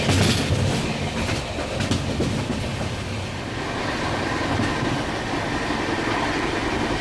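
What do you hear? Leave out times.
Double-decker express train running at speed: a steady rumble of wheels on the track with rail clickety-clack.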